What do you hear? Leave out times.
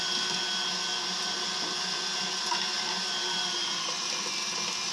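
KitchenAid stand mixer's motor driving its meat grinder attachment, grinding cubed beef with a steady whine.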